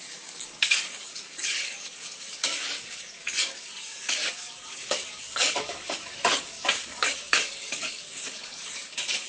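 Metal ladle scraping and clinking against a large metal wok, stirring diced meat and carrots in sauce, in irregular strokes over a steady sizzle.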